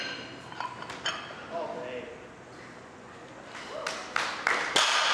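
Steel barbell and iron plates clinking and ringing as a loaded bar is lifted in a snatch. Sharp metallic clanks come about four seconds in, followed by a louder ringing rattle near the end.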